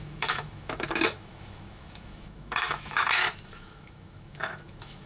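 Kitchen knife cutting a tomato on a plastic cutting board: a handful of separate short knocks and clinks of the blade on the board, the sharpest a little before three seconds in.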